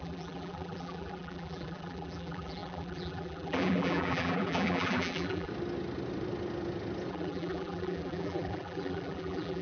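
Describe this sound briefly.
An engine idling steadily.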